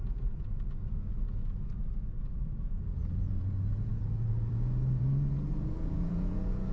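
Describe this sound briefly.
Porsche Cayman R's 3.4-litre flat-six heard from inside the cabin under acceleration over a steady low road rumble.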